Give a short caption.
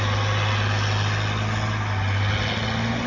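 ROSS VIZA trial truck's engine running hard under load as the truck pulls through a mud pit and up its bank, a steady low drone.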